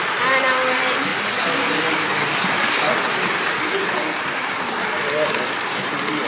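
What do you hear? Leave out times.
Background chatter: several people talking at once in a busy room, with no words standing out.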